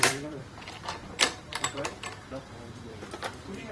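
Sharp clicks and knocks from a badminton stringing machine as its frame mounts are released and the freshly strung racket is taken off: a loud cluster of clicks at the start, then single scattered clicks.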